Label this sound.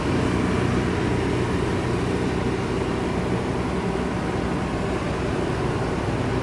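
machine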